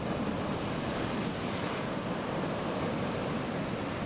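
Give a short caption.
Storm waves at a spring high tide surging and breaking over a harbour wall and steps, a steady heavy rush of surf, with wind gusting on the microphone.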